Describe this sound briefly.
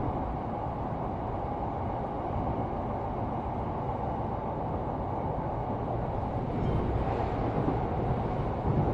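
Interior running sound of a Sotetsu 12000 series electric train motor car with Mitsubishi IGBT-VVVF traction control, travelling between stations. The wheels rumble steadily on the rails under a steady motor hum.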